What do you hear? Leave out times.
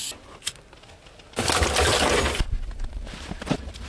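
A string of short, separate noises and clicks.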